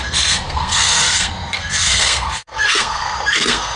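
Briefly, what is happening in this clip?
Toy RC dump truck's small electric motors and plastic gears whirring.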